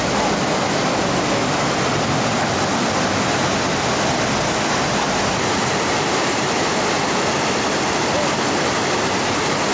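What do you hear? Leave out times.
Steady, even rush of river water pouring over a weir cascade.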